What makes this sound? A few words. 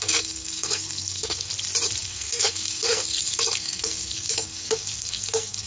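frying food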